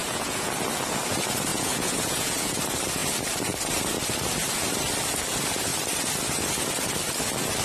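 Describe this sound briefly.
Heavy rain falling steadily on roofs, leaves and wet ground, an even dense hiss of downpour.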